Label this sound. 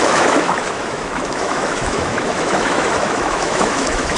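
sea waves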